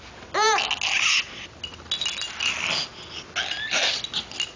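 A baby's short high squeal, then excited huffing breaths and small grunts.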